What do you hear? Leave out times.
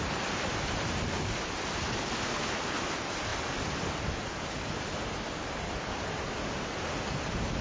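Big waves breaking and washing over rocks in a rough sea, a continuous rushing surf that swells and eases, with strong wind buffeting the microphone.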